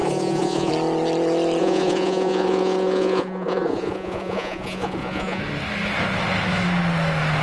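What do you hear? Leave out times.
Mini Cooper JCW race car's four-cylinder engine revving hard up the hill. Its pitch climbs and drops sharply at each upshift.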